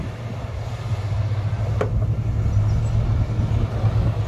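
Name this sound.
diesel engine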